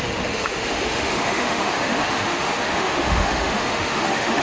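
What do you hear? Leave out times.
Fast-flowing river water rushing steadily through rapids, with a few faint clicks.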